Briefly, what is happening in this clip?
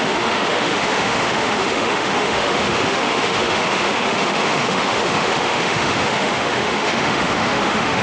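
Heavy storm rain pouring down, a loud, steady rushing hiss.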